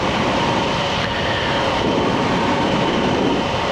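Steady rush of airflow over a wingtip-mounted camera together with the steady drone of an Extra 300L's six-cylinder engine and propeller in flight.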